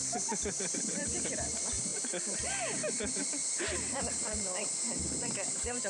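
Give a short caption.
Two women talking and laughing, over a steady high-pitched buzz of insects.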